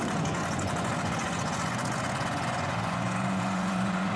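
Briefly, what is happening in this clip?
Supercharged big-block V8 of a tractor-tire Chevy Colorado mud truck running at high revs, loud throughout.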